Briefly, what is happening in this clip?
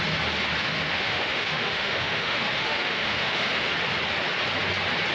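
Heavy rain pouring steadily onto flooded pavement and ground, an even, unbroken hiss.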